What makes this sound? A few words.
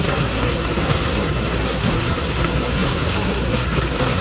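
aircraft engine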